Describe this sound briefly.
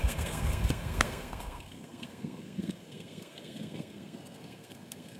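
Pelikan M805 fountain pen's 18k gold medium nib writing on notebook paper: a faint sound of the nib gliding across the page, smooth with a little feedback but not scratchy.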